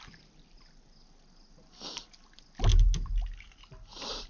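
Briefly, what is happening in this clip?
Water sloshing and lapping against a paddleboard, with irregular knocks and rustles as the person aboard shifts and handles gear.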